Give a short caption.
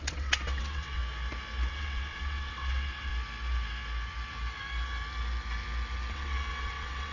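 YoLink electric valve controller's geared motor running with a steady whine as it turns the whole-house ball shut-off valve handle a quarter-turn closed, set off by a leak sensor detecting water. A few clicks come just before the whine starts.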